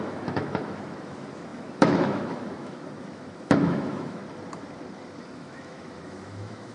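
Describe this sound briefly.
Aerial fireworks shells bursting.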